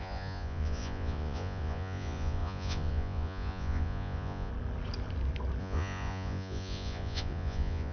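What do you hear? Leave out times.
Wind rumbling steadily on the microphone outdoors by the water, with a few faint clicks.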